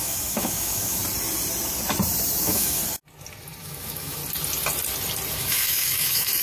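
Cook's Essentials electric pressure cooker being unlocked and opened: a steady hiss with a couple of light clicks as the lid is turned, then a louder, brighter sizzling hiss from about five and a half seconds in as the lid comes off the hot stew.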